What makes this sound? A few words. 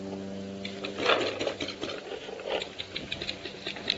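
clicks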